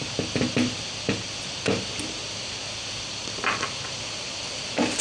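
A handful of faint clicks and taps from hands handling the plastic parts of a partly disassembled chainsaw, over near silence; the sharpest tap comes about two seconds in.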